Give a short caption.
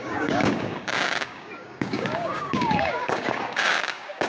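Aerial display fireworks going off in quick succession, with many sharp bangs and crackling bursts.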